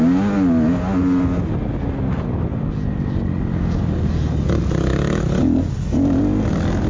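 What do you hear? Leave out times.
Motocross bike engine revving up and down over and over as it is ridden hard around the track.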